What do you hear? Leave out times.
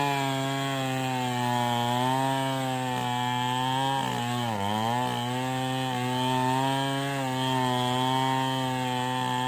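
Two-stroke chainsaw running at full throttle as it cuts into the trunk of a standing mindri tree. Its pitch dips briefly several times under the load of the cut and recovers.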